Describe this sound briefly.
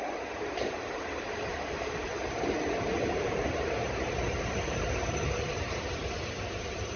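Class 334 Juniper three-car electric multiple unit pulling into the platform at low speed.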